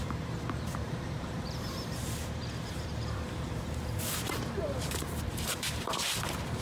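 Tennis serve: a single sharp pop of a 2014 Wilson Blade 16x19 racket, strung with Solinco Hyper-G at 48 lbs, striking the ball a little over halfway through. About a second and a half later comes another sharp ball strike, followed by a brief scuff of tennis shoes on the hard court.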